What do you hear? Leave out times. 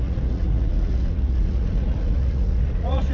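An old Mercedes truck's diesel engine running steadily under load as it pulls a trailer of fir logs, heard from inside the cab as a loud, even low drone.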